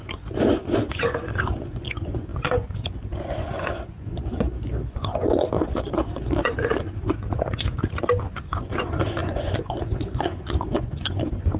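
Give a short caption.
Close-miked eating: chewing and crunching of chicken soup with rice vermicelli and crackers, with sharp clicks and scrapes of a metal spoon and fork against the bowl.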